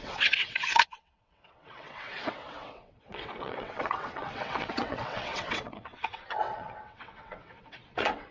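Gear being handled in a pickup truck bed: plastic crates and a backpack rustling, scraping and knocking in uneven bursts. The sound cuts off suddenly about a second in. A sharp click comes near the end as the bed cover's handle is worked.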